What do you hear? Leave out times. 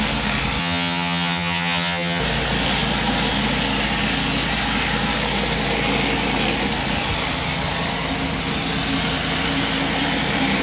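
Pressure washer running steadily, a constant motor hum under the hiss of high-pressure water jets spinning beneath a flat surface cleaner as it is pushed over wet block paving.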